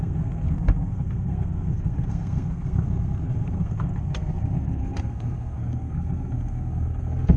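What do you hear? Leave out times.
Boat's outboard motor running steadily at low speed while the hull moves through the water, a constant low rumble.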